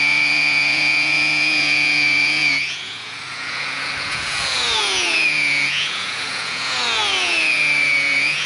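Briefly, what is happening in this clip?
Angle grinder with a polishing disc working a stainless steel bar. The motor's pitch drops as the disc bites in, holds steady for a long stretch.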